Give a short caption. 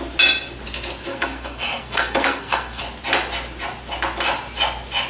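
Hand wrench working a fitting on a DoAll 14-inch surface grinder: a series of short metal clicks and clinks at an uneven pace.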